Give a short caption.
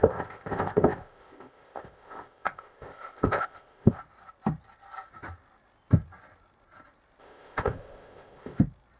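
Nails being hammered into wooden planks.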